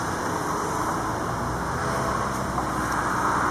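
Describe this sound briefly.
Steady drone of distant engines.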